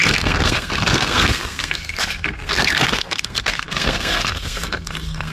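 Close rustling and crinkling handling noise with many sharp clicks and knocks, as things are handled right at the microphone.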